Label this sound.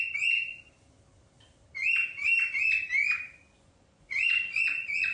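parrot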